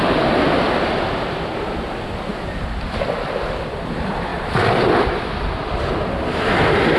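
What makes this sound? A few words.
ocean waves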